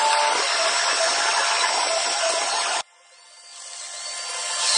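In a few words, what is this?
plunge joiner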